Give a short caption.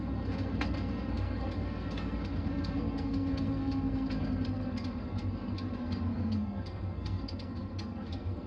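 Nissan Diesel city bus with a Fuji Heavy Industries 7E body, heard from inside.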